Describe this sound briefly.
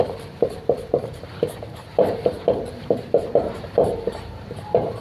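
Marker tip tapping and dragging on a whiteboard as letters and short bond lines are drawn.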